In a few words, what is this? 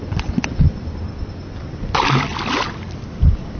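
fish splash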